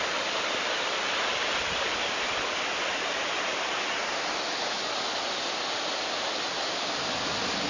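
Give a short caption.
Aya waterfall, a 14-metre fall over rock, rushing steadily.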